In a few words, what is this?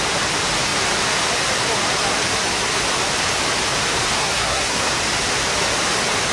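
water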